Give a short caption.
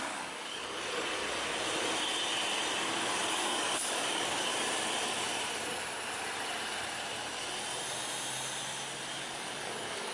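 Heavy trucks driving past close by: steady diesel engine and tyre noise, with thin high squeals now and then.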